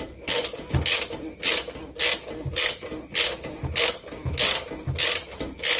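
Ratchet wrench with a 27 mm socket on a long extension clicking at an even pace, about two clicks a second, as it tightens a plastic oil filter housing cap.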